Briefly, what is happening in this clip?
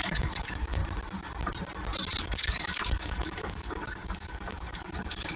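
Young peregrine falcons shuffling and feeding in a wooden nest box: irregular pattering, scratching and sharp clicks of feet and beaks on the boards among plucked feathers, over a low rumble.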